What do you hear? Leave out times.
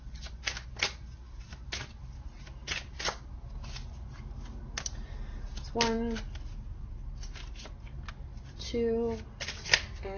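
A deck of message cards being shuffled by hand: a long irregular run of light card snaps and taps.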